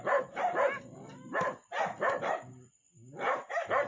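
A dog barking repeatedly in short barks, with a brief pause about two and a half seconds in.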